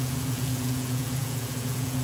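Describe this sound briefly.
Steady low mechanical hum of kitchen machinery, unchanging throughout, with a faint even hiss above it.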